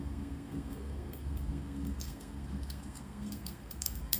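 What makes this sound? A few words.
plastic pieces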